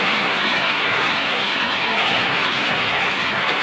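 Pakistan Railways express passenger coaches passing at speed close by: a loud, steady rushing rattle of the train going past.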